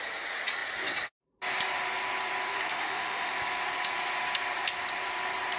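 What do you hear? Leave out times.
Steady hiss of heavy rain, with scattered sharp ticks of drops striking a nearby surface.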